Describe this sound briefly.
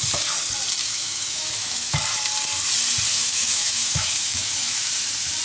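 Minced garlic sizzling in oil in a frying pan, stirred with a spatula that knocks against the pan now and then.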